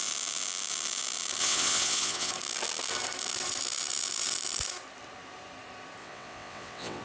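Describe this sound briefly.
Semi-automatic arc welder crackling as it welds steel floor plate onto a truck flatbed.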